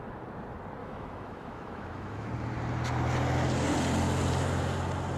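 CN diesel locomotive 5258 approaching, its engine drone growing louder from about two seconds in.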